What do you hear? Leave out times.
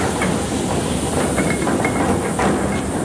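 Tear gas canisters hissing steadily as they pour out gas.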